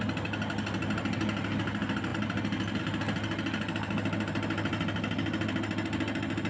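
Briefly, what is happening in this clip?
Sany SY225 crawler excavator's diesel engine running steadily under working load while it digs and loads rock.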